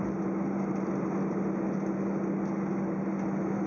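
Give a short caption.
Cabin noise of an Airbus A319 taxiing: steady jet engine hum at low power, with two constant low tones over a broad rushing noise.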